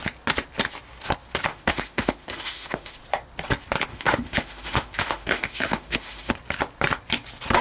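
A tarot deck being shuffled by hand: a quick, uneven run of light card slaps and riffles, about four a second, as the next card is sought.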